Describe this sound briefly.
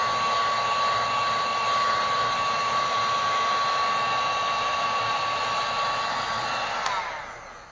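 Heat gun blowing steadily with a steady high whine, blowing hot air to swirl alcohol ink through wet epoxy on a tumbler.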